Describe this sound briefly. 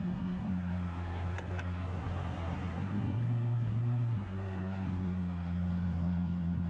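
Lamborghini Aventador V12 engine idling with a steady low tone.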